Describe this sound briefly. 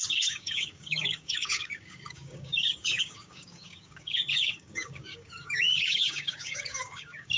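Budgerigar chicks chirping: short, raspy, high-pitched calls repeated in irregular bursts.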